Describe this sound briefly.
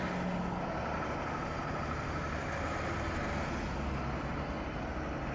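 Heavy truck engines running, with road noise.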